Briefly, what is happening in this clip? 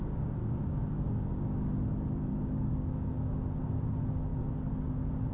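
Dodge Challenger Scat Pack's 392 (6.4-litre) HEMI V8 droning steadily with tyre and road noise, heard from inside the cabin while cruising at an even speed.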